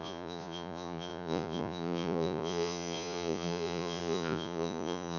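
KiHa 110 diesel railcar rolling slowly over the points into a station, with a fast, regular ticking of about five strokes a second. About three seconds in, the wheels squeal steadily for about a second and a half.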